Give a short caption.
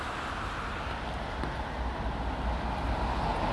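Cars passing on a wet road, their tyre hiss building and fading several times over a steady low traffic rumble.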